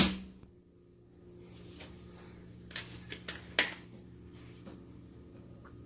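A single sharp shot from an FX Royale 400 PCP air rifle, with the power adjuster on setting 1 and the regulator freshly re-sealed with new O-rings. About three seconds later comes a quick run of four or five small clicks as the rifle is handled.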